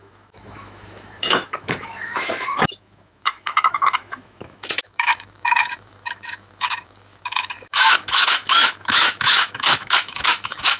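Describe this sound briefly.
Metal clicks, knocks and clatter of small engine parts and hand tools as a two-stroke kart engine is assembled on a steel bench.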